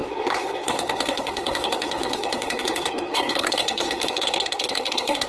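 Red plastic hand-cranked tomato strainer being turned, giving a rapid, even run of clicks, about ten a second, as pulp is pressed through it. There is a single louder knock about half a second in and a brief pause about three seconds in.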